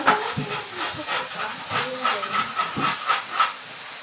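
Meat sizzling in pans on portable tabletop gas stoves, with repeated sharp clicks and clatter of metal tongs and utensils against the pans.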